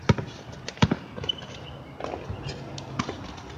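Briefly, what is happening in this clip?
Basketball being dribbled on a hard outdoor court.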